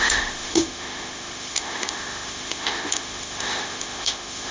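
Small plastic Lego pieces clicking and snapping together as they are fitted by hand, with faint handling noise between scattered sharp clicks; the loudest click comes about three and a half seconds in.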